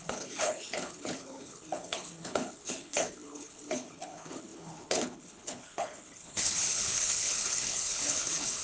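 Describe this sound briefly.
A steel spoon scraping and tapping against a nonstick pan while stirring diced potatoes.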